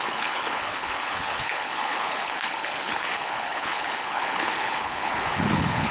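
Steady high insect chirring, with one sharp click about two and a half seconds in and a few footsteps on a dirt path near the end.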